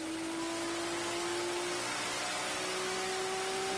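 Car engine at high revs accelerating hard, its pitch climbing slowly, with a shift about halfway through and a drop in pitch near the end.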